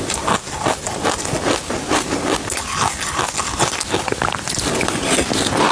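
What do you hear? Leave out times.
Close-miked crunching and chewing of shaved ice heavily coated in sweet-potato powder: a dense run of crackling crunches.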